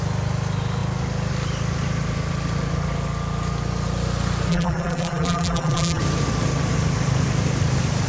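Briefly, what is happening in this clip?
Bajaj V15 motorcycle's single-cylinder engine running under way.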